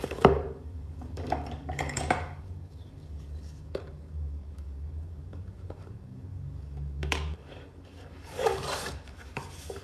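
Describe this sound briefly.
Cardboard toothpaste boxes and plastic toothpaste tubes handled on a countertop: scattered rustles, scrapes and light knocks in short bursts.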